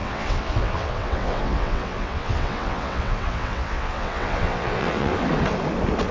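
Wind noise on the microphone over the steady wash of small Baltic Sea waves breaking on a pebbly shore.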